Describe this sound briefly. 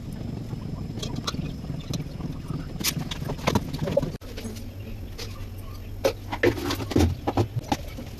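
Kitchen handling sounds.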